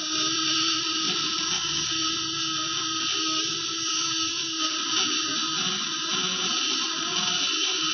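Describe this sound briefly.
Homemade platina (contact-breaker points) fish-stunner inverter running on 24 V from two batteries, its vibrating points buzzing steadily while lighting an incandescent bulb load.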